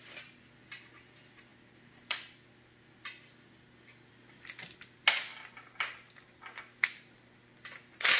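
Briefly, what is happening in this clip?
Scattered sharp clicks and knocks of hand tools and small parts being handled in a workshop.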